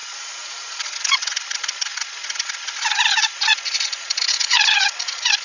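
Screws being driven with a screwdriver into the cooler's plastic mounting-bracket tabs, squeaking in short bunches of chirps every second or so.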